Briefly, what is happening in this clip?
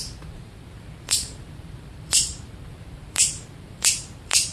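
Flex-head detent of a Tekton 1/4 inch drive 90-tooth quick-release ratchet clicking as the head is swung by hand from one position to the next.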